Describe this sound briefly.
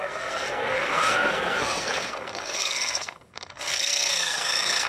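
Traxxas Summit RC truck's electric motor and geartrain whining.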